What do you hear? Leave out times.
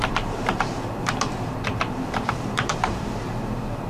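Computer keyboard being typed on: irregular clicking keystrokes in short clusters.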